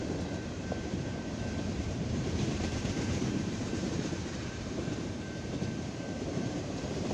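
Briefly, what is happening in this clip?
Freight train of double-stack container cars rolling past at track side.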